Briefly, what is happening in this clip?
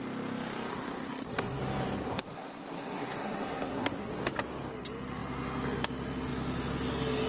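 Small petrol engine running steadily, the kind that powers hydraulic rescue tools during vehicle extrication.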